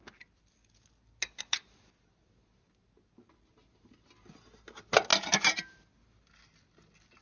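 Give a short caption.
Hard toy containers being handled, clicking sharply.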